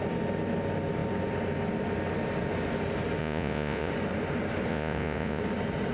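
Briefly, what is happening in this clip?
Airliner jet engine noise: a steady, loud rush with a constant high whine on top.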